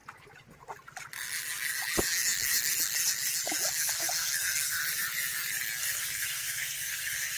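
Fishing reel ratcheting in a fast, continuous buzz while a hooked fish, a rohu, fights on the line. It starts sharply about a second in, with a sharp knock soon after.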